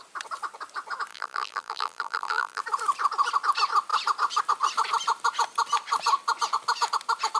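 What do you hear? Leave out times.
Chukar partridge calling in a fast, unbroken run of short clucking notes.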